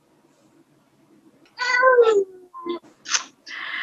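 A domestic cat meowing once about one and a half seconds in, a single call falling in pitch, followed by a few short faint noises.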